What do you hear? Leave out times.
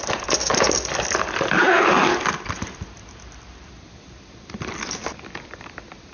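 Small hard pieces rattling and clinking inside plastic novelty cases as they are handled and shaken, in several bursts.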